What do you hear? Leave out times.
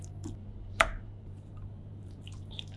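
Silicone spatula stirring thick, wet tomato risotto in a stainless steel pan: soft squelching and scraping.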